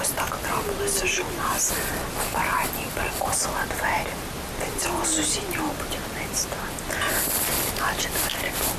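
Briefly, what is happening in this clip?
A woman talking in a whisper close to the microphone, the soft hissing consonants carrying most of the sound.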